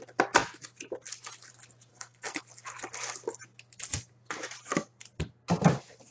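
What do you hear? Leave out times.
Cardboard hockey card retail box being torn open by hand, with foil card packs crinkling and rustling as they are pulled out.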